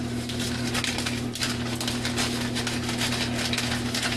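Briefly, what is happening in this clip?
Packaging being torn open and handled: a dense run of crinkling, rustling and small crackles, over a steady low electrical hum.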